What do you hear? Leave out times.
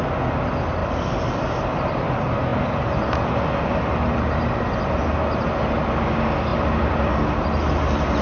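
Freightliner Class 70 diesel locomotive, with its GE PowerHaul V16 engine, running with a steady low drone as it hauls a container train slowly past.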